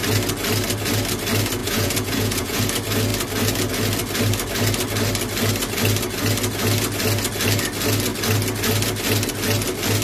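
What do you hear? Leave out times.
Shoe sole-stitching machine running steadily, stitching a new leather sole and welt: a rapid, even clatter of needle strokes over the steady hum of its motor. It is stitching through a thick sole.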